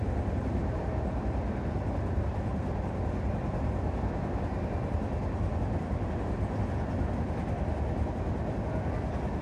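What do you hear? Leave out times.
Inside an Indian Railways LHB passenger coach running at about 100 to 108 km/h and still picking up speed: a steady, heavy low rumble of wheels and bogies on the track.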